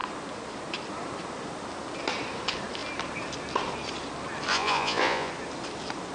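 Tennis ball struck by rackets and bouncing on the court during a rally: sharp single pops, about half a second to a second and a half apart, the loudest about four and a half seconds in.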